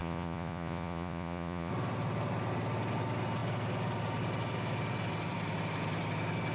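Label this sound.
engine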